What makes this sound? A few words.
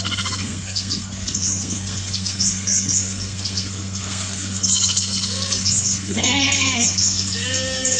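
sheep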